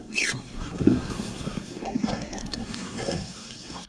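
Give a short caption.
Small waves lapping against a fishing boat's hull, with clicks from handling a rod and reel and a few short falling whistle-like calls.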